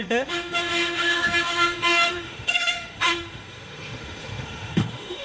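A vehicle horn sounding twice: one long steady blast of about two seconds, then a short toot.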